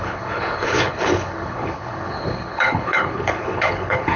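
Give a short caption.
Eating utensils clinking against dishes, in two short clusters of sharp clicks, some leaving a brief ringing tone.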